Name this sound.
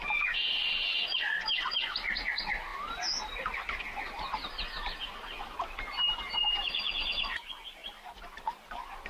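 birdsong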